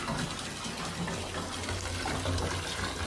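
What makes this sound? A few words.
water tap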